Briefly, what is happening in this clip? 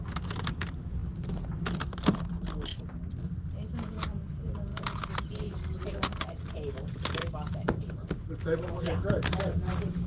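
Plastic CD jewel cases clacking against one another as they are flipped through one by one in a plastic basket, with many sharp clicks throughout.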